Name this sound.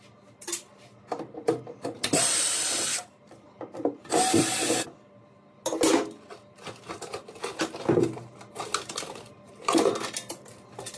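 cordless drill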